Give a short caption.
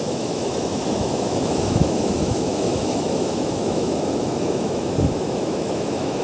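Ocean surf breaking and washing up a sand beach in a steady rush, with wind buffeting the microphone.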